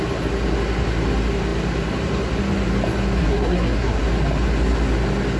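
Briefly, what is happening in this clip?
Steady low mechanical hum with an even hiss, like a fan or electrical appliance running without change.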